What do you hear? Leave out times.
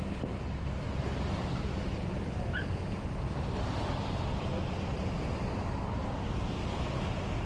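Steady wind rumbling on the microphone over a constant rushing wash like sea surf, with no distinct events.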